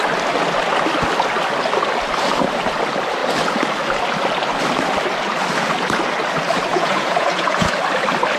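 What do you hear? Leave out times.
Steady rush of running water with scattered sharp clicks.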